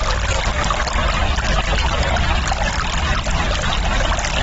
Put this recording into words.
A small river, called Ry Angon.